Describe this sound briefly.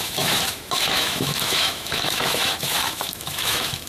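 Wet chunks of salted radish and radish greens being tossed and mixed vigorously by gloved hands with chili flakes and seasoning in a stainless steel bowl.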